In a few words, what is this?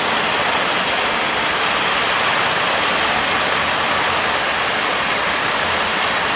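surf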